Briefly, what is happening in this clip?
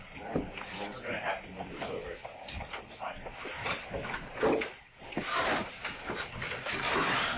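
Low murmured voices with rustling and short knocks and bumps of handling close to the microphone, in a room with a little echo.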